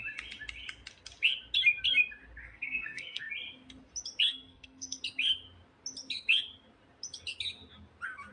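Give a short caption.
Young wild white-rumped shama (murai batu) giving taunting challenge calls, a display that provokes a rival male. It is a busy, almost unbroken run of short chirps and quick down-slurred whistles.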